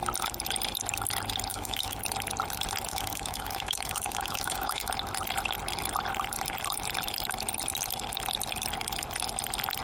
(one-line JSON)
{"title": "Loix, France - Small stream", "date": "2018-05-20 15:45:00", "description": "A small stream, during a very low tide on the beach of Loix. Just near is fort du Grouin, an old bunker converted to a house now.", "latitude": "46.23", "longitude": "-1.41", "timezone": "Europe/Paris"}